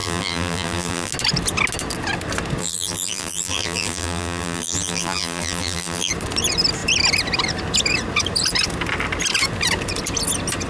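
Steel F-style bar clamps being set and screwed tight on a glued walnut top rail: scattered faint clicks and clinks with short high squeaks.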